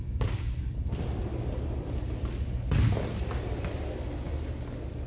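Volleyballs thumping on the gym floor and off hands, with one sharp smack about half a second in and a louder one about three seconds in, over a steady low hum.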